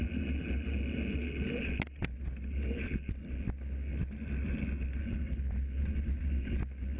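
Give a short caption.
Mountain bike rolling fast over a dirt trail, heard from a camera mounted on the bike: a loud, steady rumble of the tyres and the rattling frame, with wind buffeting the microphone.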